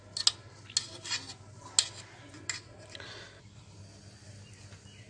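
Metal spoon clinking and scraping against the side of an aluminium pot as it loosens a set layer of malai (thick cream) from the edges of chilled milk: a few sharp clicks in the first two and a half seconds, then a soft scrape.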